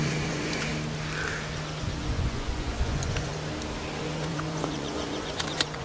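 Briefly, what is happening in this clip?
Honeybee colony humming inside a top bar hive, a steady buzz from many bees at work building comb.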